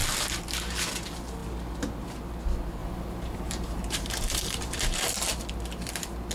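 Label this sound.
card pack wrapper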